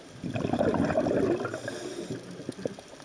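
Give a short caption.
A scuba diver breathing underwater through a regulator.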